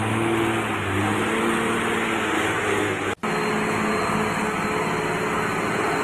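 Truck engine sound running steadily, briefly cut off about three seconds in.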